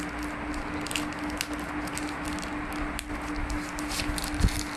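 A thin plastic wrapper crinkling and rustling in the fingers as a mobile-phone battery is unwrapped: irregular crackles throughout, over a faint steady hum.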